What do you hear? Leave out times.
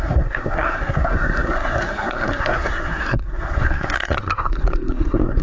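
Underwater noise picked up by a camera held below the surface: a steady low rumble of water against the housing, with a dense crackle of small clicks and shifting muffled sounds.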